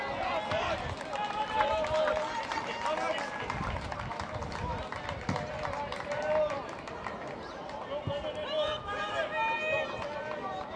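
Players and spectators shouting and calling across a rugby pitch: several overlapping voices, none clearly worded.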